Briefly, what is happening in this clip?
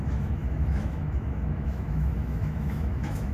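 Steady low hum and rush of data-center cooling equipment and fans. A few faint clicks come as a metal switch line card is handled in the chassis slot.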